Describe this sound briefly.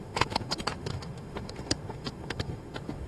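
Thin wooden jigsaw puzzle pieces clicking and scraping on a tabletop as they are picked up, slid and fitted: a faint, rapid, irregular patter of small taps, with a few louder knocks.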